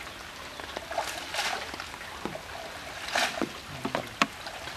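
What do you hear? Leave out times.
Wet cast net being dipped and swished in shallow water and lifted dripping: irregular splashes and trickling water, with a few small clicks.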